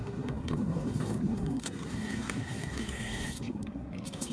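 A spinning fishing reel being cranked, its gears whirring steadily, as a fish on the line is reeled in.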